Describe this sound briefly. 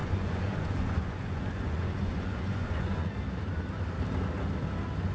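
Steady low rumble of a moving car heard from inside the cabin, with engine and road noise on a rain-wet road.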